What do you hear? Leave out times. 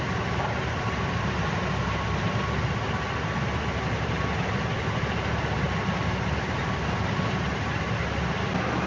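Borewell drilling rig running: a loud, steady machine noise with a low rumble and a faint high whine, unchanging throughout.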